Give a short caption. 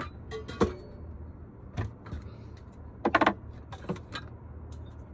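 Water being poured into an electric kettle, its tone rising as it fills.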